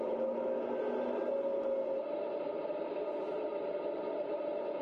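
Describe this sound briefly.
Sound module of a 1/14 Kabolite K350-200 RC hydraulic excavator playing a simulated diesel engine running steadily, with a whir under it.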